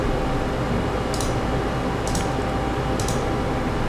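Three faint computer mouse clicks about a second apart, over near-silent room tone.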